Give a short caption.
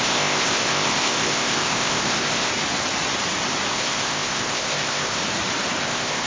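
Stream water pouring down a small rocky cascade: a steady, even rush of falling water.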